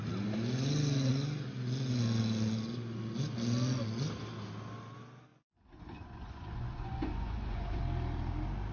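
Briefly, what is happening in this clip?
Heavy diesel engines of dump trucks and a bulldozer at work, their pitch rising and falling as they rev.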